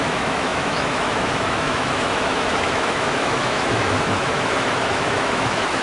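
Steady rushing of a fast-flowing river: an even hiss that does not rise or fall.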